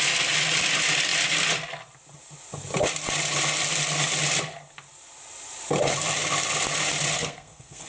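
Food processor chopping a cupful of mixed nuts (walnuts, Brazils, cashews, hazelnuts, pecans) in three pulses of about two seconds each, a steady motor hum under the noise of the nuts being broken up in the bowl.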